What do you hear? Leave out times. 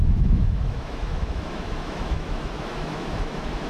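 Wind buffeting the microphone.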